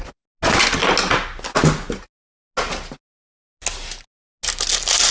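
Foil wrappers of Panini Prizm football card packs crinkling and tearing as the packs are handled and ripped open, in about five short crackly bursts.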